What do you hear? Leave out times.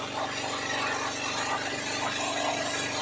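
An onboard engine running steadily at a constant speed, a continuous hum with a few faint clicks and knocks over it.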